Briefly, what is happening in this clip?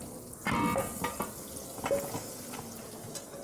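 Spoon clacking and scraping against a metal pan as a hot peanut and caramelised sugar chikki mixture is stirred and scraped out onto a steel plate.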